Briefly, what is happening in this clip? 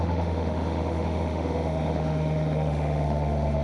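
Chevrolet Corvette C7 ZR1's supercharged 6.2-litre LT5 V8 cold-starting with its exhaust in Track mode: a brief crank.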